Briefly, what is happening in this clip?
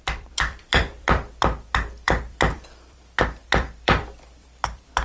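Hatchet chopping a wooden spoon blank held on a wooden chopping block.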